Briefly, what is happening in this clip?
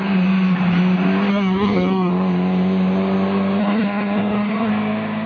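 Rally car engine heard from inside the cabin, running hard at high revs with a nearly steady pitch that wavers a little.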